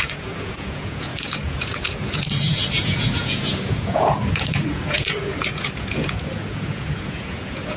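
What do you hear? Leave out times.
Cockatiel grinding its beak: faint, irregular crunchy clicks, the sign of a relaxed, drowsy bird.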